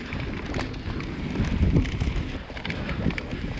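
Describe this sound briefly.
Mountain bike being ridden along a dirt trail: tyres rolling over the ground with frequent clatter and knocks from the bike, and wind rumbling on the microphone.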